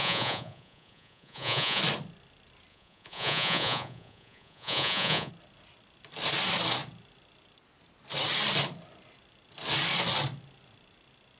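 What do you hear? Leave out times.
Domestic knitting machine's carriage pushed back and forth along the metal needle bed, knitting a row with each pass.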